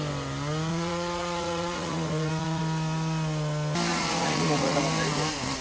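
Chainsaw running at high revs while cutting fallen tree branches, its pitch sagging briefly twice as it takes the load. The sound turns abruptly rougher about four seconds in, and the saw stops shortly before the end.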